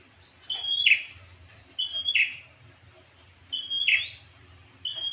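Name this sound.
prinia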